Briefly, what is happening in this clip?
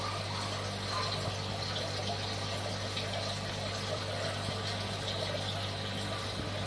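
Small aquarium pump running in a tub of water: a steady hum under a constant trickle of moving water.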